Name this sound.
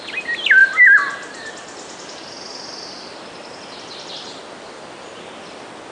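golden oriole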